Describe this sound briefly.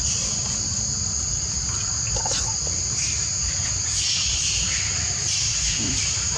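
Steady, unbroken high-pitched drone of a forest insect chorus, with a low rumble underneath.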